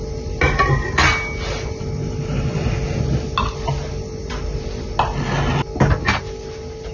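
Knife cutting a soft cake in a glass baking dish, the blade clicking and tapping against the glass several times, louder around a second in and in a quick cluster near the end.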